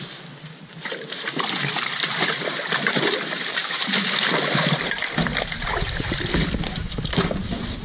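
Water splashing and slapping as a gaffed halibut thrashes at the surface and is hauled up against the boat's side, with many sharp knocks and slaps. From about five seconds in, a low steady rumble comes in under the splashing.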